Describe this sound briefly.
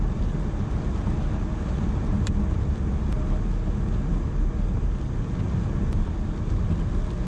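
Car road noise heard from inside the cabin at highway speed on a wet road: a steady low rumble of engine and tyres.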